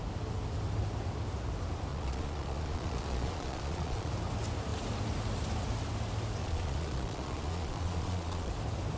Kings, Subd. B, NS, Canada - Wind in maize, crows and a long approaching tractor
Wind blows though a field of maize waiting to be harvested. The cobs are heavy. Crows call. Passing vehicles are separate events here and there is time to hear the tractor droning up the hill. As it crests the angle to its trailer changes and allows more freedom for clanking and banging.
Canning, NS, Canada